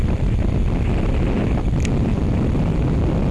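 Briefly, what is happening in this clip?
Strong wind buffeting the camera's microphone.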